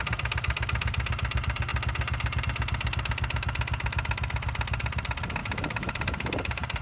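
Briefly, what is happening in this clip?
Turbocharged 500 cc Lombardini diesel engine in a home-built Honda motorcycle idling steadily.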